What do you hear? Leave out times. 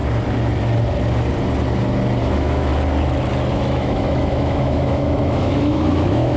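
A 602 Sportsman dirt-track car's V8 crate engine heard from inside the cockpit.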